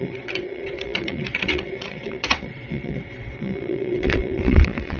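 Irregular clicks of typing on a keyboard, with a dull thump near the end.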